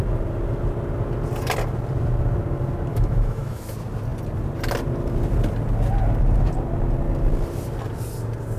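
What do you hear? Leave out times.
2020 Kia Sorento's 2.2-litre diesel running under way, with steady road and tyre rumble and an engine note that rises and falls through a run of corners. A few sharp knocks come through.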